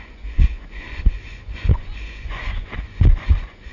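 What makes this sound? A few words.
footsteps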